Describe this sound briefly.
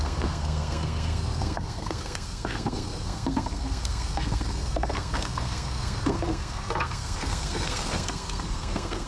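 Reverse vending machine running with a steady low hum while plastic drink bottles are fed into it one after another, with scattered clicks, knocks and the crinkle and clatter of plastic bottles throughout.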